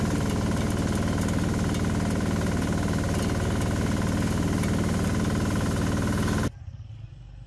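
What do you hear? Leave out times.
Compact rice combine harvester running steadily as it cuts ripe rice, heard from the operator's seat: a loud, even engine and machinery drone.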